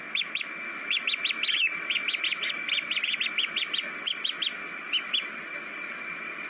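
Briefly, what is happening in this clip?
Ducklings peeping: quick clusters of short high calls, with pauses between them, over a steady background hiss.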